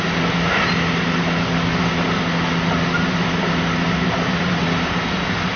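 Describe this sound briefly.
Running noise heard inside a JR West 223 series 2000-subseries electric train with a Toshiba IGBT inverter, travelling at speed: an even rumble of wheels on rail.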